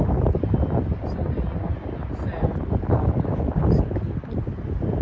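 Wind buffeting a phone's microphone in a loud, uneven low rumble, with indistinct voices underneath.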